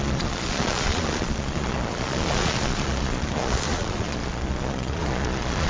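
Wind blowing on the microphone over the rush of choppy sea water along a sailing yacht's hull as it sails, the sound swelling now and then.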